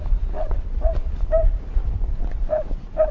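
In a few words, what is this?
dog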